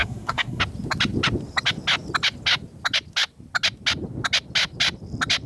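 Red-legged partridge calling: a fast run of sharp, repeated notes, about five a second, a male answering the caged decoy bird. Wind rumbles on the microphone underneath.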